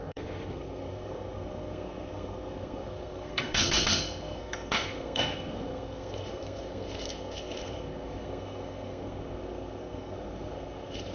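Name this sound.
cooking pot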